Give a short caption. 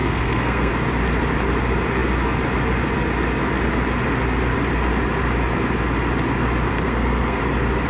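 ACE diesel passenger train at a station platform.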